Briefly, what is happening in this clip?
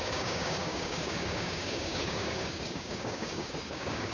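Train rolling past as a steady, rushing noise of rail cars on the track, with wind buffeting the microphone.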